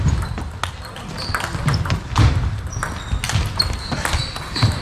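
Table tennis rally: the ball clicks sharply off the bats and the table at uneven intervals, about one hit every half second to a second. The hits ring on in a large hall.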